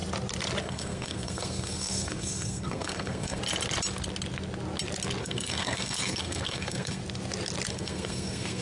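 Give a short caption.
Belts being handled on a store display rack: plastic belt hangers clicking and rattling against one another, with metal buckles and a chain belt jingling, in irregular flurries of small clicks and rustles over a steady low hum.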